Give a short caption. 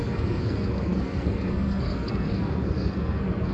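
New York City subway train on the 1/3 line running along the tracks.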